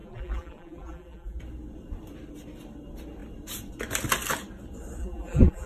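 Paper plates rustling and scraping as they are handled and carried, with a denser patch of crackling about four seconds in. A single dull thump, the loudest sound, comes near the end.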